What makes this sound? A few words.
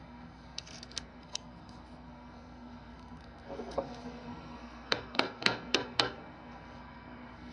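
milling machine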